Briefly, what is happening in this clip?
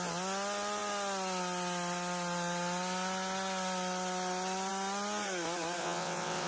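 Large two-stroke chainsaw running under load, ripping a big log lengthwise.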